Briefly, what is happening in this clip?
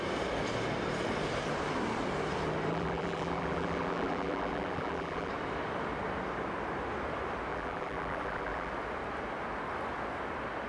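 Container freight train rolling past close by.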